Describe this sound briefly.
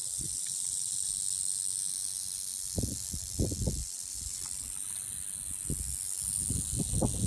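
Rattlesnake rattling its tail.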